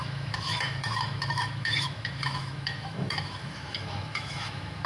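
Metal spoon clinking and scraping against a ceramic bowl while scooping thick yogurt out of it: irregular sharp taps, busiest between about a half and two seconds in, over a steady low hum.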